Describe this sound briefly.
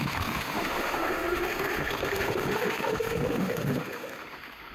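Water running from a garden hose, splashing on the grass and pouring into a metal samovar, with a pitch that rises as the samovar fills.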